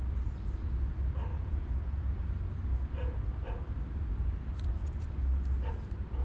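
Kittens mewing: about six short calls spread through, over a steady low rumble.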